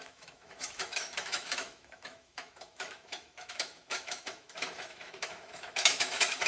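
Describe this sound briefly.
Steel wheel-clamp parking boot being cranked closed around a tractor tire: metal clicking and clanking in several spells of rapid clicks.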